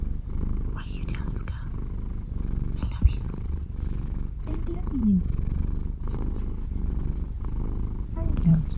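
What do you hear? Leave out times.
Domestic cat purring steadily close to the microphone, the purr swelling and fading with each breath, under soft scratchy rustles of fingers working through its fur.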